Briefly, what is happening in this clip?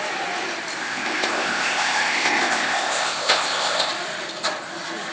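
Small wheeled robot's electric drive motors and two-speed gearboxes whirring as it drives across carpet, a steady whir with a faint whine that rises and falls with its speed.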